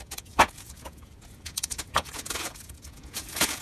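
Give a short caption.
Wrapping on a hardback book being slit with a small knife and pulled off by hand.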